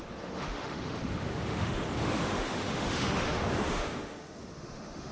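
Small ocean waves washing and breaking in the shallow surf, with wind buffeting the microphone. The rush of water builds, then falls away about three and a half seconds in.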